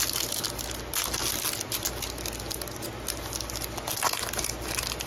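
Foil wrapper of a Chronicles football trading-card pack being torn open by hand, crinkling and crackling, with louder tears about a second in and again around four seconds.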